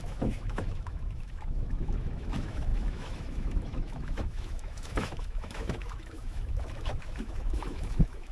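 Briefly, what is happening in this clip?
Wind buffeting the microphone over open water, with water sloshing and scattered splashes and knocks.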